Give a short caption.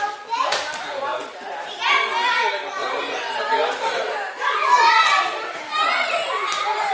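Children's voices and chatter in a large hall, overlapping and continuous, with several short thuds of bodies and bare feet on the judo mats.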